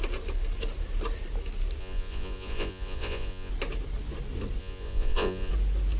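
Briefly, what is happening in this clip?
Plastic wire-harness connectors being handled and pushed onto the pin headers of a washer's control board: scattered light clicks and rustling.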